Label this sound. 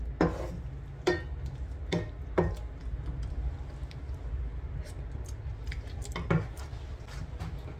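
stirring utensil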